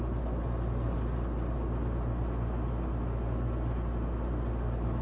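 Kossel delta 3D printer running a motion test: a steady low hum from its stepper motors and fans as the effector travels across the bed.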